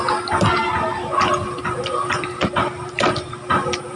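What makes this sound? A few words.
plastic cup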